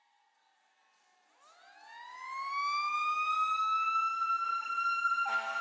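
Fire engine siren winding up from low to a steady high wail about one and a half seconds in, after a faint falling tail at the start. Near the end, the engine's air horn starts sounding in short blasts over the siren.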